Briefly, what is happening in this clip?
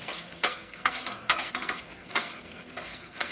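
Meat sizzling on a charcoal rotisserie grill.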